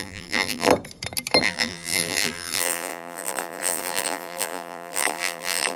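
Hand-pumped hydraulic crimping tool being worked to crimp a stainless steel fitting onto 1/8-inch stainless braided cable: a series of separate sharp metallic clicks and clacks from the tool's handle strokes, loudest about a second and one and a half seconds in.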